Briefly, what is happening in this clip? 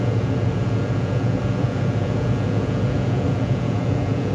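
Steady drone of a ship's machinery: a loud low hum with several steady higher tones over it, unchanging throughout.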